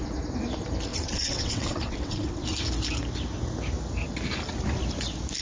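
Brief rustles of leaves and vines brushing past, a few times, over a steady low background rumble.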